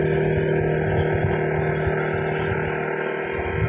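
Steady low engine hum, slowly fading, with a few faint low thumps near the end.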